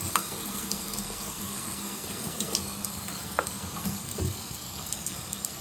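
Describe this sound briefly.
Handheld shower head spraying water against the tiles.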